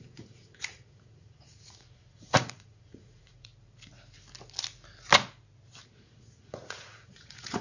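Plastic comic-book bags crinkling and rustling as bagged comics are flipped through by hand, in short scattered crackles, the loudest about two and five seconds in.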